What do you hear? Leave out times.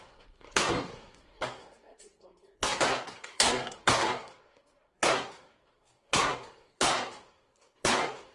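Pistol gunfire.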